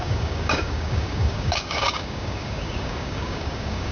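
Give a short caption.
A few sharp clinks of a utensil against a metal cooking pot over a campfire.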